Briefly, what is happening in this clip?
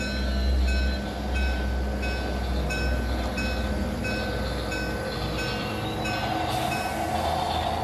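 Battery-powered toy trains running on plastic track.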